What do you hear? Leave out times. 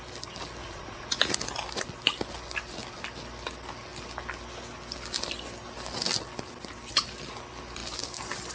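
Someone chewing a dried, crunchy scorpion with the mouth, making scattered small crunches and clicks at irregular intervals over a steady low hum.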